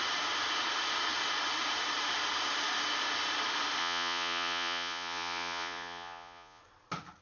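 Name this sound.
workshop handling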